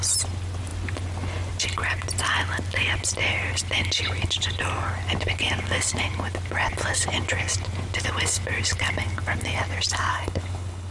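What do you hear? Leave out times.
A person reading a story aloud in a whisper, with sharp sibilants and small mouth clicks, over a steady low hum.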